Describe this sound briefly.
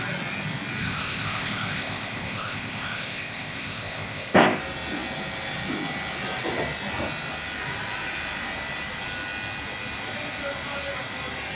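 Corded electric dog-grooming clipper running steadily as it trims a shih tzu's head and face.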